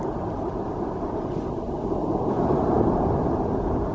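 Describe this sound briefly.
Avalanche of snow and ice from a collapsing glacier rumbling down the mountainside.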